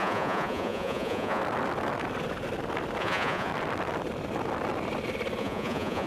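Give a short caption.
Dirt bike engine running steadily while riding a rough trail, with wind buffeting the microphone and a few brief louder flares along the way.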